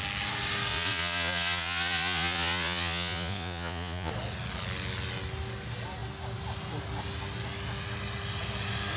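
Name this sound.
RC helicopter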